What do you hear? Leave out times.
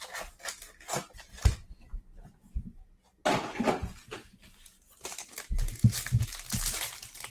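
A blaster box of trading cards being unwrapped and opened by hand: plastic wrap and cardboard tearing.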